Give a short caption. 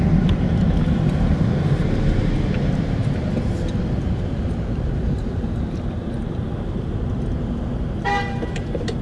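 Car engine and road noise while driving, heard from inside the car.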